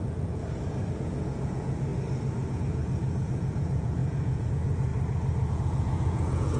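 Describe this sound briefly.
Diesel locomotive running at low speed, a steady low engine drone that slowly grows louder as it approaches.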